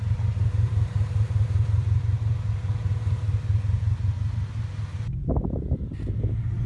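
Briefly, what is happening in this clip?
Car engine idling.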